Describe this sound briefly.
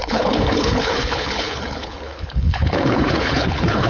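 Big redfish thrashing at the surface right beside the boat hull, water splashing and sloshing.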